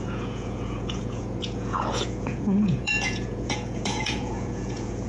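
Metal spoon scraping and clinking against a ceramic bowl while scooping thick porridge, with a few sharp clinks that ring briefly about one and a half to four seconds in. A short hum from the eater comes partway through.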